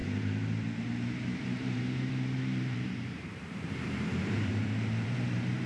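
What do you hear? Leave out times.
Leopard 2A6A3 main battle tank's MTU MB 873 V12 twin-turbo diesel engine revving up and down repeatedly as the tank drives through deep mud.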